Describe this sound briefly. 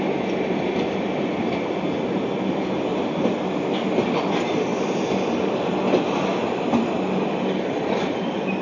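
Red-and-grey LHB passenger coaches of a departing Indian Railways express rolling past on the rails. Their wheels keep up a steady rumble with clickety-clack knocks over the rail joints and faint high squeals.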